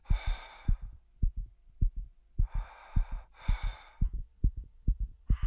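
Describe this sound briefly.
Fast heartbeat thumping steadily over a faint low hum.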